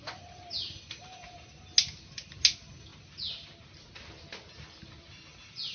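Birds calling, with three short falling whistled calls and doves cooing. Two sharp clicks about a second apart come from dry sticks being handled at a clay stove.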